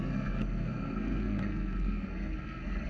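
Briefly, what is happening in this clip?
Sand rail engine running under way over sand, a steady drone whose pitch wavers up and down as the throttle changes.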